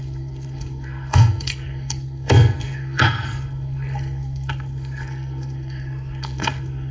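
Cleaver chopping raw chicken on a thick round wooden chopping board: three heavy chops in quick succession, then a lighter knock near the end. A steady low hum runs underneath.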